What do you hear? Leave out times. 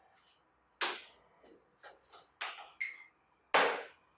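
Metal latch clasps and lid of an aluminium carrying case being snapped shut by hand: a string of sharp clicks and clacks.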